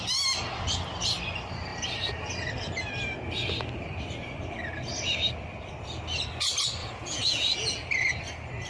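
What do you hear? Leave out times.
Many birds chirping and squawking in an aviary.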